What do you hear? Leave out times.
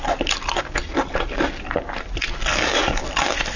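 Close-miked chewing and crunching of crumb-coated fried chicken, a dense, irregular run of crisp crackles from the breading.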